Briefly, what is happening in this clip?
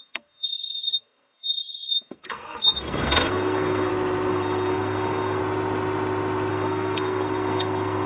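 Three short high-pitched beeps.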